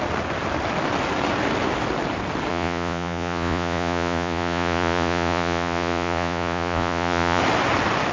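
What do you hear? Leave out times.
Heavy rain on the flysheet of a Vango Ark 300 Plus tent, heard from inside, with wind buffeting the tent.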